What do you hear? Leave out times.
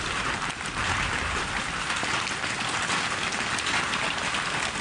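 Steady rain falling, a dense patter of many small drops hitting wet ground and leaves.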